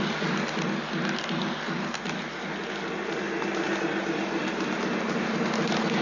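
Lionel LionChief Polar Express O-gauge toy train running on its track: a steady hum with a rhythmic beat about three times a second and scattered sharp clicks from the wheels on the rails. It grows a little louder near the end as the locomotive comes back toward the microphone.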